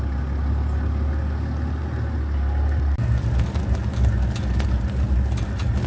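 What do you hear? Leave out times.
Engine of an open safari game-drive vehicle running steadily as it drives slowly along a bush track.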